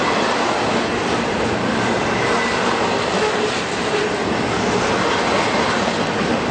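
Canadian Pacific double-stack container train rolling past close by: a steady rumble and clatter of freight-car wheels on the rails.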